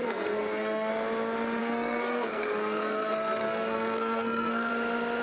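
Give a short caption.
Ford Fiesta WRC's 1.6-litre turbocharged four-cylinder engine at full throttle, its pitch climbing steadily.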